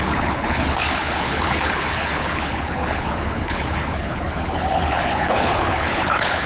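Ice hockey play: a steady hiss of skates scraping on the ice, with half a dozen sharp clacks of sticks and puck scattered through.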